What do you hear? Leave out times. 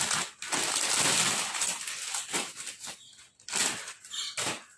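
Thin plastic wrapping and a plastic mailer bag crinkling and rustling in uneven bursts with short pauses, as a packaged plastic broom is handled and unwrapped.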